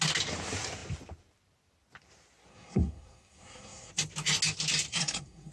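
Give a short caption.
Knocks and clatter of handling in the cab.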